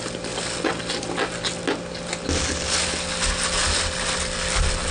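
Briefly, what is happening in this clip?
Close-miked chewing of crispy fried chicken and rice, with many small irregular crunches and crackles, and the crinkle of a clear plastic food glove as the hand works the plate.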